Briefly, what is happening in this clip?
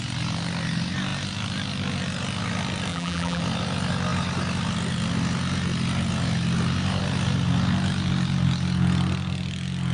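ATV engines running under load through a deep mud pit.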